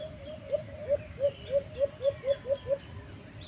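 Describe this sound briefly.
A dove calling.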